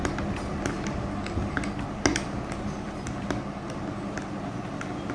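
Metal spoon clinking and scraping against a glass tumbler as dates are stirred and mashed in juice: light, irregular clicks, with one sharper clink a little past two seconds in.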